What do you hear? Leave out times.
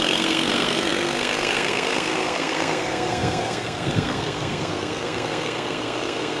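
Motorcycle engine running on a rough climbing road, over steady road and wind noise.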